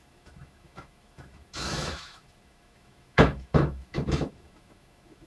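A cordless electric screwdriver runs briefly, for about half a second, while backing out laptop screen screws. About a second later come three or four sharp knocks as the tool is set down on the workbench.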